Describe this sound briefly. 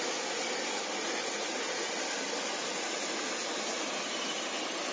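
Steady rushing hiss of water spray from a lake aerator fountain splashing onto the lake surface.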